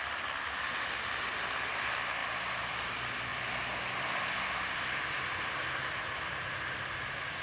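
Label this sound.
turboprop airliner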